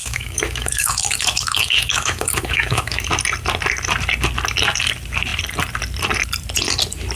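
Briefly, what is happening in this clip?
Close-miked chewing of a chewy peach-flavoured jelly candy: a dense run of wet, sticky mouth clicks and crackles.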